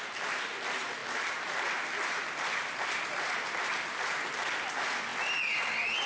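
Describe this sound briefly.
Audience applauding steadily.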